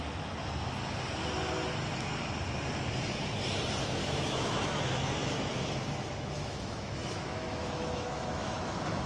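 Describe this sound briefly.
Steady city road traffic: passing cars and trucks making an even rush of noise.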